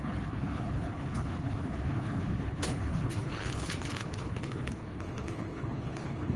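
Steady low kitchen rumble, like a range-hood fan running. From about two and a half seconds in it is joined by light clicks and crinkly rustles of an aluminium tray of pork steaks being picked up and handled.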